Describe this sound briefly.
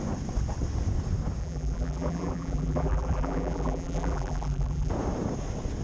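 Wind buffeting the microphone as a snowboard runs fast down a groomed slope, with surges of scraping hiss from the board's edge on the snow.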